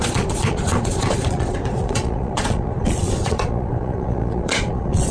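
A deck of oracle cards being shuffled by hand. There is a run of quick card clicks, about three a second, that slows to a few single snaps, the loudest about four and a half seconds in.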